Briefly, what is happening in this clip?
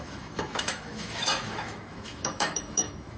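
Fork and spoon clinking and scraping against a plate as a child eats: about six light, separate clinks, a couple of them with a brief high ring.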